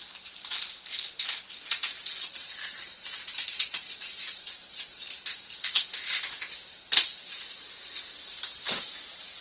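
Shiny wetlook catsuit fabric rustling and crinkling as a belt is worked around the waist and fastened, in irregular light scrapes, with two sharper clicks near the end.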